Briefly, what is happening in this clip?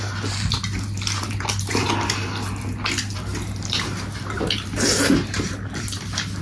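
People chewing and biting through a meal of curry and roti, with irregular small clicks and crunches over a steady low hum.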